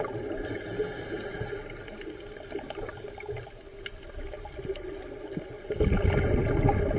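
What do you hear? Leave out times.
Scuba diver breathing through a regulator underwater.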